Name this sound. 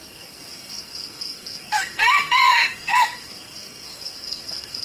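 rooster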